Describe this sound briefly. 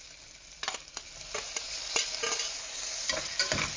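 Onions, mint leaves and chopped tomatoes sizzling in hot oil and ghee in a pressure cooker, stirred with a steel spoon that clicks and scrapes against the pot.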